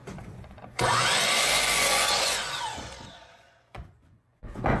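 A power saw cutting into a wooden board: it starts suddenly about a second in, then winds down and fades over about two seconds. A short knock follows near the end.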